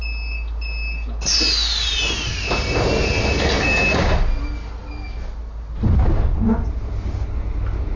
Rail tracks, Katowice, Poland - (822) Old train on clickety-clack tracks
Recording of a train from the inside with recorder placed on a shelf.
Recorded with UNI mics of Tascam DR100mk3
27 June 2021, 14:57